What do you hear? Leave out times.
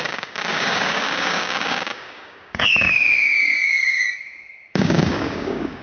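A Yihelong 'Milan Night' 258-shot fireworks cake firing.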